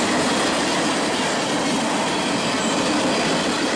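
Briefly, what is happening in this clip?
A locomotive's multi-chime air horn sounds as a train passes.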